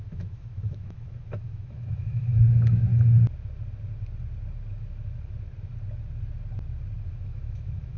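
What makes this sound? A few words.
boat engine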